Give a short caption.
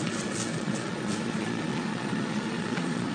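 A countertop cooking appliance runs with a steady hum. Scattered light clicks and crinkles come from raw shrimp being picked out of a plastic tub and bag and laid one by one on foil over coarse salt.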